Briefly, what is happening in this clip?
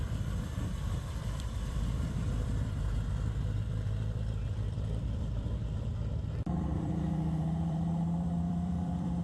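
Classic American car engines running at idle and light throttle as the cars pull slowly away one after another, with a low, steady rumble.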